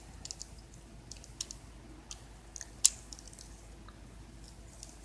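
Small plastic clicks and ticks of a Transformers action figure being handled and its joints moved as it is transformed, with one sharper click a little past halfway.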